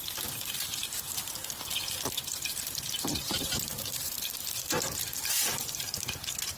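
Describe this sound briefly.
Metal tongs clicking and knocking against a charcoal grill grate as charred peppers are turned.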